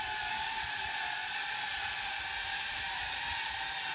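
Skydio R1 drone flying low, its propellers giving a steady whine over a hiss.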